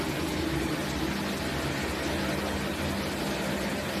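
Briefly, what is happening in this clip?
A steady low hum with an even hiss beneath it, unchanging throughout: background room noise from a running appliance or fan.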